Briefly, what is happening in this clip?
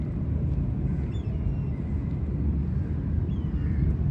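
Park ambience: crows cawing and other birds calling now and then over a steady low rumble of city traffic.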